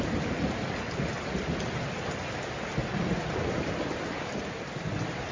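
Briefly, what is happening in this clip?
Heavy rain pouring steadily onto the street, with low rumbles of rolling thunder that swell and fade several times.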